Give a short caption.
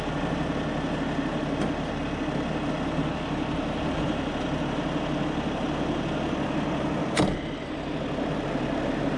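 Kenworth semi-truck's diesel engine running steadily.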